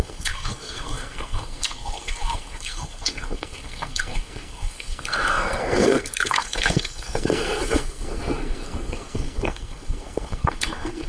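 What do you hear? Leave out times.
A block of brown slush ice crackling as it is crushed and broken apart by hand, with meltwater dripping and chunks dropping into a glass dish of liquid.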